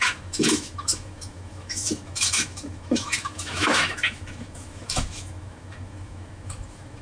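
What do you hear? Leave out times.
Scattered short rustles, scrapes and light knocks at irregular intervals.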